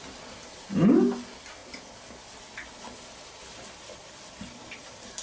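A man's short, rising "hm?" while tasting food, then faint scattered clicks over a low steady hiss.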